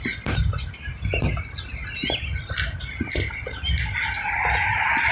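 Small birds chirping, with footsteps and faint clicks on a concrete sidewalk. From about four seconds in, a steady noise swells underneath.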